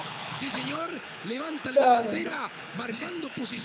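Speech: voices in short rising-and-falling phrases amid a goal celebration, with a brief louder shout about two seconds in.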